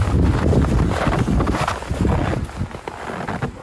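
Wind buffeting the microphone: uneven low rumbling that dies away near the end.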